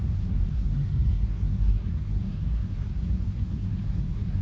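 Room tone: a steady low hum with a faintly fluctuating rumble beneath it, and no distinct event.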